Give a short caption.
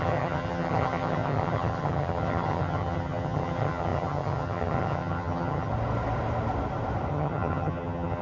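Tobu 8000 series electric train running along the line, heard from inside the front car: a steady rumble of wheels on rail and running gear.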